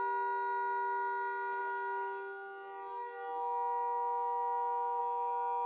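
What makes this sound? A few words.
car horn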